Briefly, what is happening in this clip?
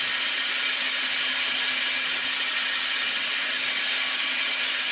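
A vertical bandsaw running steadily, with a hum and a high hiss, while its blade cuts notches in a wooden block.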